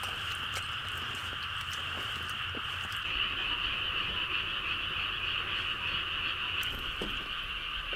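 A dense chorus of many frogs calling together at night, a steady, unbroken wash of calls with no pauses.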